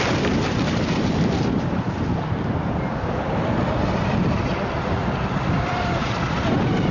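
A radio-controlled speedboat's high motor whine, loud and close, cuts off about a third of half a second in. After that, wind buffets the microphone, with the boat's whine faint in the distance.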